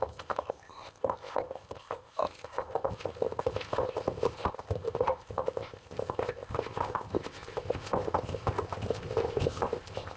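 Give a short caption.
Heavy stone pestle pounding shallots, dried red chillies, tomato and garlic in a stone mortar.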